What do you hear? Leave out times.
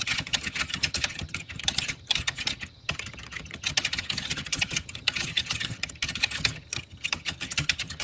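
Typing on a computer keyboard: rapid key clicks in two long stretches.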